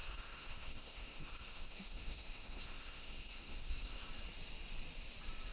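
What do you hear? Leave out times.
Summer cicada chorus, a steady high-pitched drone that never lets up. Faint short bird calls come through now and then.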